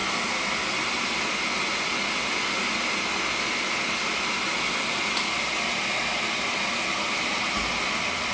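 Beckett commercial gas burner's combustion-air blower running steadily through the pre-ignition purge: an even rushing hum with a thin, steady high whine.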